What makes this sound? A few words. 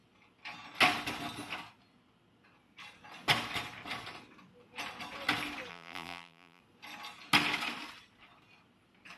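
concrete demolition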